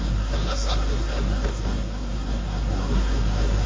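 Loud, steady electrical mains hum in the microphone's sound system, with a man's voice speaking briefly about a second in. A dull low bump and rumble come through the hum about two seconds in.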